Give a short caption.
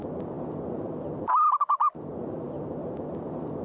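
Zebra dove (perkutut) challenge call used as a lure.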